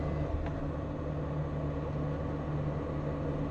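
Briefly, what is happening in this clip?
Bobcat mini excavator's diesel engine running steadily under working load with a constant low hum, while its bucket smooths soft mud.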